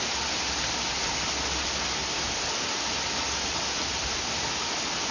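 Heavy rain falling steadily, an even hiss.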